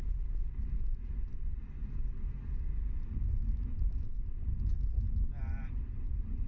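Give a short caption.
Steady low road and engine rumble inside a moving car's cabin, with a few brief snatches of a voice.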